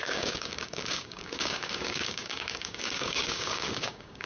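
Clear plastic packaging sleeve crinkling and crackling as paper planner inserts are pulled out of it; the crackling dies down about four seconds in.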